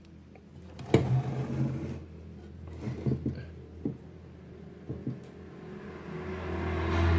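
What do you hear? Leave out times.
A few knocks and clicks from the sewing machine being handled.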